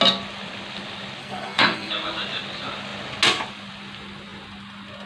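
Metal spatula clanking against a wok three times while stir-frying vegetables, over a faint sizzle that thins after the last clank, about three and a half seconds in, as the spatula is left in the wok.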